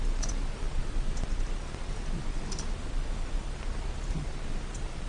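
A few faint, widely spaced computer keyboard clicks as a short word is typed, over near-silent room tone.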